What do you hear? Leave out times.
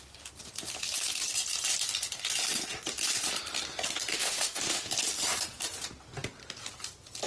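A cardboard blaster box of trading cards is opened with a few sharp clicks and scrapes.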